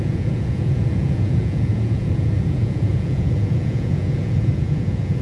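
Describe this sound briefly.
Steady in-flight cabin noise of a Boeing 747-8, heard from a window seat beside the wing: a deep, even rumble of GEnx-2B engine and airflow noise, with a faint steady whine above it.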